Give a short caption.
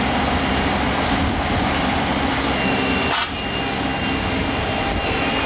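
Komatsu PC18MR mini excavator's diesel engine running steadily under hydraulic work as it digs and travels on its tracks.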